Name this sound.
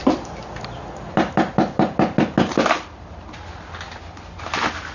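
knocking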